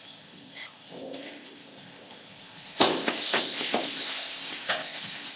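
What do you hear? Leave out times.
Thick cashew chutney sizzling in a steel pan during its final couple of minutes of cooking, with a few scrapes and knocks of a spatula against the pan.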